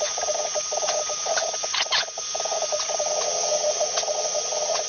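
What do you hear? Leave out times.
Electric heat gun blowing steadily while heating a freshly applied plastic-gas-tank patch.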